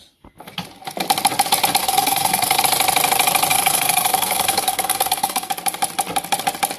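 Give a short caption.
Sewing machine running through one continuous stitching run.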